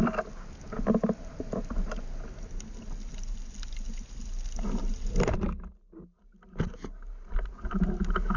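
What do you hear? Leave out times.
Muffled underwater noise picked up by a camera in a waterproof housing during a spearfishing swim: a continuous low rumble of moving water, scattered with sharp knocks and clicks.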